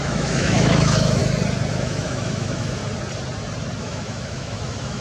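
Steady low engine rumble, louder about a second in and then easing off.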